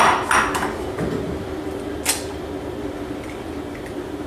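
Egg being cracked and emptied into a ceramic bowl: three sharp clicks of shell against the bowl in the first second and one more about two seconds in. A faint steady hum runs underneath.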